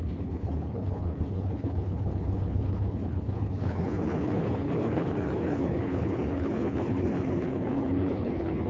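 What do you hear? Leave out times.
Jet boat's 632ci big-block Chevy V8 running under throttle, heard from onboard.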